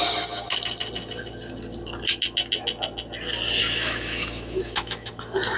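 Snap-off craft knife blade slicing through paper along a ruler edge, heard as clusters of short scratchy clicks and a drawn-out rasp. Near the end a louder scraping rustle as the cut paper strip is pulled free.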